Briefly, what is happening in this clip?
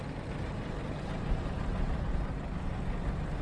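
Scania P380 truck's diesel engine idling steadily.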